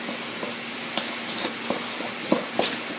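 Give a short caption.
Chopsticks stirring flour and water in a metal mixing bowl, the first stage of dumpling dough: faint, irregular scratching with light clicks as the sticks scrape the bowl. A faint steady hum lies underneath.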